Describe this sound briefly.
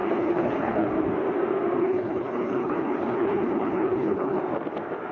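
Loud, steady jet-engine noise from a USAF F-15C Eagle on its takeoff roll and climb-out.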